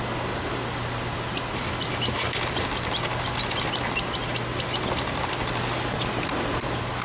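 Egg incubator humming steadily and quietly, with scattered small, sharp clicks and taps starting about one and a half seconds in and a brief flurry of them near the end.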